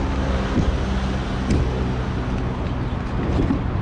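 A motor hums steadily in the background, with a few short knocks and clicks over it.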